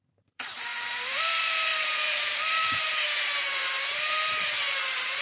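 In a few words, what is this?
cordless drill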